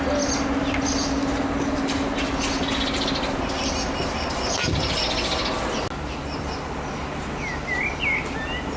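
Small knife clicking as it cuts through fresh green bean pods, over a steady low hum, with one loud knock about four and a half seconds in. Later a bird chirps a few quick rising notes.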